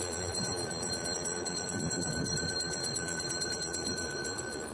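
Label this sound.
bell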